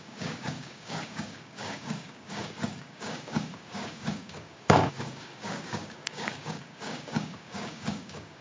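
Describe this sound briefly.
Hand work with a tool.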